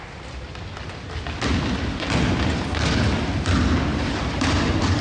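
Basketball thudding on a gym floor, several knocks well under a second apart starting about one and a half seconds in, over the echoing murmur of a gym during play.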